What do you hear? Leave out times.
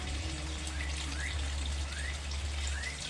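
Australian magpie calling: a few faint short rising chirps.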